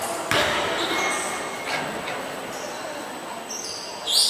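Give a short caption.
Basketball bouncing on a hardwood gym floor during free throws, with spectators' voices and shouts echoing in the large hall.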